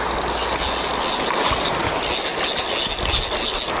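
Shallow stream running over gravel: a steady rush of water, with stretches of brighter hiss that come and go.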